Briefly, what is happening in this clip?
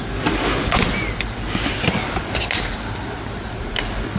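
A few faint, sharp clicks of small plastic and metal parts in an open airsoft electric gun gearbox, three of them louder than the rest, as the piston is pushed against the sector gear while setting the angle of engagement.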